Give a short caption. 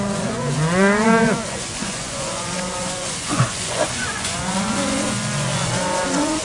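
A herd of cattle mooing, many calls overlapping and following one another without a break.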